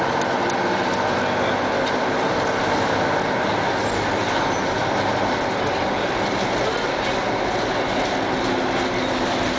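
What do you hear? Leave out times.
Detroit Diesel Series 60 inline-six diesel engine of a 2002 Neoplan AN-460 articulated bus running, a steady drone whose pitch drifts slowly up and down.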